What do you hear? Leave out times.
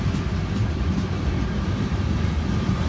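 Train rolling past on the rails: a steady low rumble.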